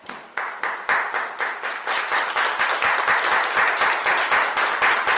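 Applause: hand clapping breaks out a moment in and quickly builds into steady clapping from a small crowd, with one pair of hands loud and close by.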